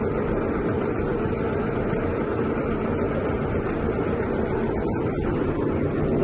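Boat engine running steadily with a low, even drone; the sound cuts out for a moment near the end.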